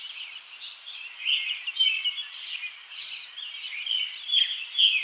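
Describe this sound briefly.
Birds chirping.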